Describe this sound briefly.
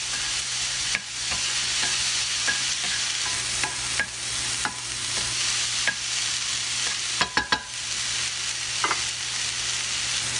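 Diced onion and bell peppers sizzling in hot olive oil in a nonstick frying pan, stirred with a wooden spoon. The spoon's scrapes and knocks against the pan come in clusters now and then.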